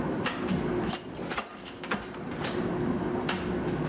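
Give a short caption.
1926 automatic chain butt-welding machine running as it forms and welds chain links: a steady mechanical clatter and hum.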